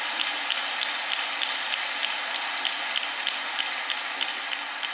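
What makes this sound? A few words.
applause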